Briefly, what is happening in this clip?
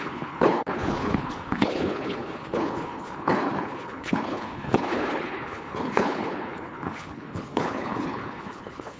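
Tennis rally.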